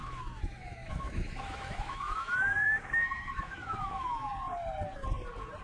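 Emergency-vehicle siren in a slow wail, gliding up and falling back about every three seconds, over a low rumble. Near the end a louder rush of noise comes in.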